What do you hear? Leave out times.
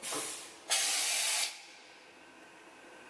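Hardinge VMC-1000-II vertical machining center's tool changer working.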